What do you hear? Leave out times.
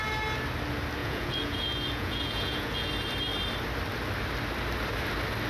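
Heavy rain and traffic on a flooded road: a steady hiss of rain and tyres through water.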